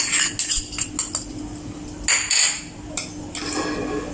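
A metal spoon clinking and tapping against a small bowl and the rim of a stainless-steel mixing bowl, a handful of light, irregular clinks, as baking powder is spooned in.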